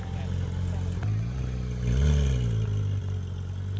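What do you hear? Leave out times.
Porsche 911 GT3 flat-six revved in a series of short throttle blips, each rising sharply and dropping back to idle. The blips come in three clusters.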